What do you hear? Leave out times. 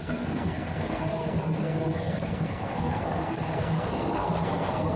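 Fountain water jets splashing and gushing into a shallow pool, with a steady low hum underneath.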